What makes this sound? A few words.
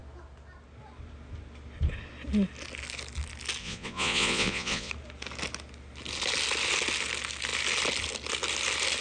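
candy wrappers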